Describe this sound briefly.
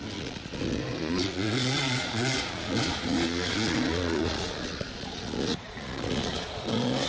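Enduro dirt bike engines revving as riders push through the forest course, the pitch climbing and dropping in several surges.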